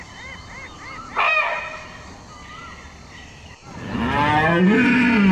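A red deer stag roaring, one long, deep call about two seconds long that starts about three and a half seconds in and is the loudest sound. Before it come repeated high chirps and a single short, sharp call about a second in.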